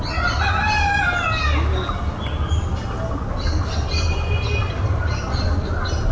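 A rooster crowing once, a call of about a second and a half that falls in pitch at the end, followed by smaller birds chirping, over a steady low rumble.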